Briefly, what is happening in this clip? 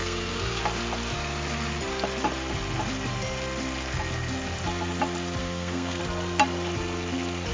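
Chicken pieces in tomato paste sizzling and frying in a nonstick pan while a wooden slotted spatula stirs them.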